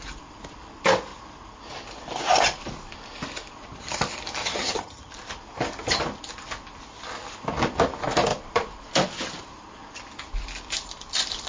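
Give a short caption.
Trading-card packs and their box wrapping being torn open by hand, the wrappers ripping and crinkling in short irregular bursts, with occasional sharp clicks between.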